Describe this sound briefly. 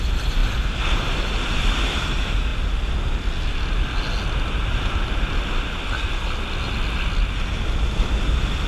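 Small ocean waves breaking and washing up a sandy beach, a steady rush, with wind rumbling on the microphone.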